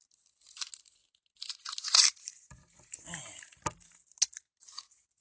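A heavily taped mail envelope being torn open: paper and packing tape ripping and crinkling in irregular bursts. The loudest rip comes about two seconds in, followed by a few sharp snaps.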